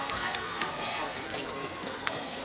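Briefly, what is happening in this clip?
Spectators talking and calling out around a softball field.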